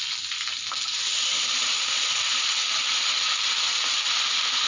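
Hot oil sizzling steadily in a wok as water spinach is stir-fried with shallots, garlic and chili. The sizzle gets louder about a second in, when the wet greens go into the pan.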